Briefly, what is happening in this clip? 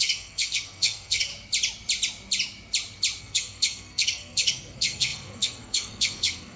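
Squirrel calls pieced together from several recordings. Scattered short high chirps come first.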